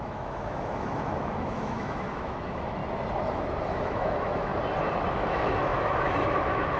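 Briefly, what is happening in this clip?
A Class 47 diesel locomotive passing, towing the steam locomotive Flying Scotsman and its coaches.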